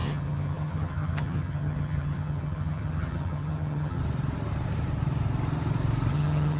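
Steady low rumble of a motor vehicle engine running, growing a little louder near the end.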